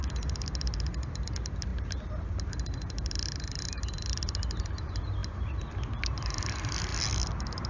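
Fishing reel's clutch (drag) clicking in fast runs of clicks with short pauses between them, as a hooked carp pulls line off against the slipping clutch.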